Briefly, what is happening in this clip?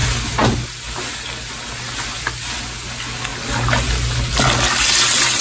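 Sponges being squeezed and dunked in a bucket of soapy pine-cleaner water, in repeated wet squeezes with the suds sizzling.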